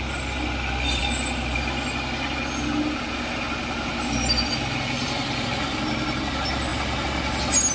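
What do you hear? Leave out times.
Heavy diesel earthmoving machinery running steadily under load, a deep engine rumble with scattered metallic clanks.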